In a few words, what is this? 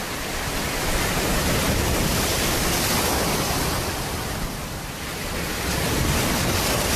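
waves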